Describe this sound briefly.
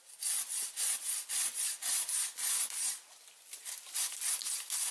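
Hand saw cutting through pine wood in quick back-and-forth strokes, in two runs with a short pause between.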